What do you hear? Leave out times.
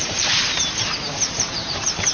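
Small birds chirping in short, repeated high notes.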